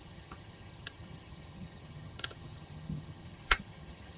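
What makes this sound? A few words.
knife parts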